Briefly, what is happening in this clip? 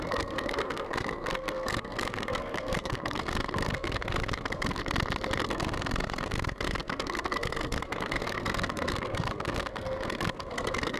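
Wind rushing and buffeting over the microphone of a bicycle-mounted camera while riding, mixed with road noise.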